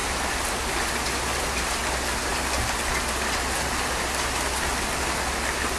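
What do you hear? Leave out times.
Steady rain falling, with scattered individual drops ticking close by.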